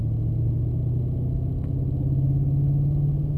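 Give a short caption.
BMW Z8's 4.9-litre V8 engine running under way, heard from inside the car.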